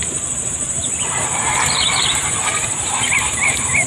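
Steady high-pitched insect drone from the lakeside vegetation, with a small bird giving three short chirps near the end.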